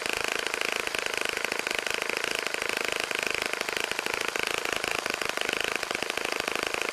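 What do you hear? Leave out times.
Saito FA-65 four-stroke glow engine with a 12x6 propeller running at high speed on a test stand during its first run after a rebuild: a steady, loud buzzing drone.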